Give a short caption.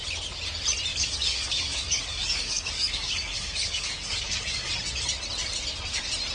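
Many birds calling at once in a dense, continuous high-pitched chatter over a low steady hum.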